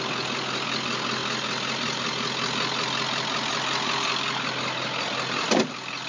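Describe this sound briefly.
A 1996 Ford F250's 7.3-litre Power Stroke turbo-diesel V8 idling steadily through a straight-pipe exhaust.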